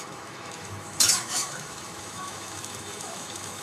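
Spatula stirring fried okra and potato strips in a nonstick kadai, with two sharp scraping strokes at the start and about a second in. Between and after them, vegetables frying in oil give a steady, quieter sizzle.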